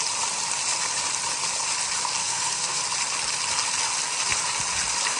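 Small waterfall splashing down a shale cliff, heard from right under the falling spray: a steady hiss of falling water.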